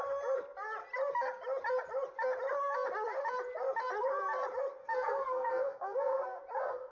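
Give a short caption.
Several coonhounds barking and bawling over one another without a break, the steady chorus of hounds treeing a raccoon.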